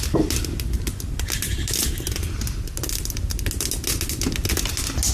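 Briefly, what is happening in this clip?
Irregular crinkling and rustling with scattered light clicks and knocks of things being handled, over a faint low rumble.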